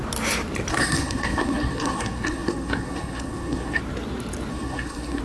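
A person chewing a mouthful of beans with hot sauce: faint, scattered small wet mouth clicks, the sharpest about half a second in.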